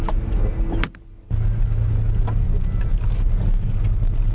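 Steady low rumble of a car's engine and tyres heard from inside the cabin while it drives slowly. About a second in there is a sharp click, and the sound drops out for about half a second before the rumble resumes.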